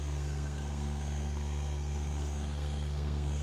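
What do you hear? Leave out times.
Fiat 480 tractor's three-cylinder diesel engine running steadily under load as it drags a disc harrow through soil.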